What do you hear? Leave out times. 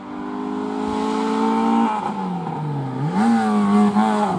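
Rally cars driven flat out on a special stage: engines rev high, with the pitch climbing and falling sharply through gear changes and lifts off the throttle.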